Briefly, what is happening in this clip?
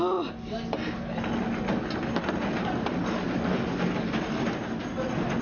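Restaurant room noise.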